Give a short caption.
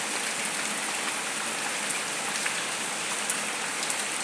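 Steady rain falling on wet concrete paving stones: an even hiss, with many single drops ticking as they hit the pavers.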